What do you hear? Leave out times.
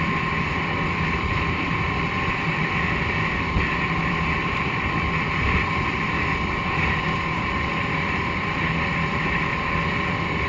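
Rigid inflatable boat under way, its outboard motor running steadily with an even wash of water and air noise.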